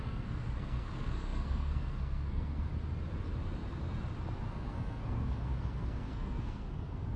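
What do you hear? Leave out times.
Steady rush of road traffic with wind noise on the microphone from riding along.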